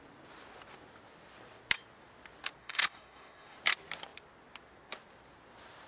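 Henry Lever Action Axe .410 lever action being worked by hand: a string of sharp metal clicks and clacks, then a longer scrape about five and a half seconds in, as the jammed lever won't close. The action is locking up because the loading gate has worked loose and is blocking it.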